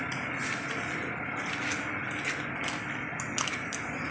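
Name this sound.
ambient noise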